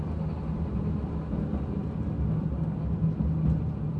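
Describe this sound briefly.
Toei Arakawa Line tram heard from inside the car as it runs slowly along the track: a steady low rumble of traction motor and wheels on the rails.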